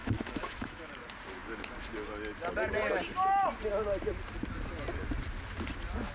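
Two boys grappling on grass in a rugby wrestling drill: scattered scuffling knocks in the first second, then a few short, high-pitched shouts from young voices around the middle.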